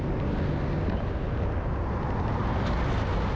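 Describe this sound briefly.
Steady wind rumble on the microphone of a moving rider.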